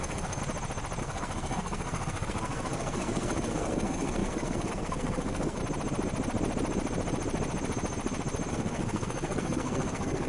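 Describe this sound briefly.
Steady, unbroken whirring of a rotor aircraft carrying the camera, heard from on board, with a thin high whine held throughout.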